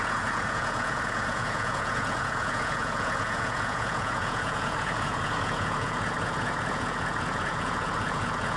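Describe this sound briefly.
1999 GMC Savana 3500 school bus engine idling steadily, heard from over the open engine bay.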